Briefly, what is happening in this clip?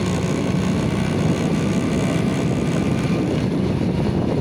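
A Hero motorcycle's engine idling steadily.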